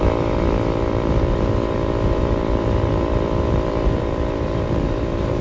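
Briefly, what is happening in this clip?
KTM motorcycle with a short aftermarket exhaust, cruising at a steady engine speed.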